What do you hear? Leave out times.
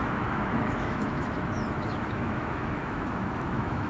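Steady distant rumble of an Airbus A350 airliner's Rolls-Royce Trent XWB jet engines high overhead, with a few small birds chirping faintly.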